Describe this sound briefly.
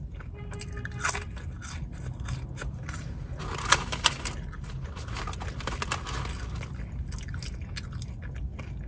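Close-miked chewing and biting of a McDonald's sandwich: soft crunches and wet mouth clicks.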